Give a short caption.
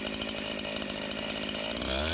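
Husqvarna 345 two-stroke chainsaw with a 20-inch bar cutting into a dead elm log. It idles.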